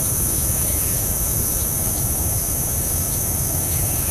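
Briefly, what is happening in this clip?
Evening chorus of crickets and other insects, a steady high-pitched shrill.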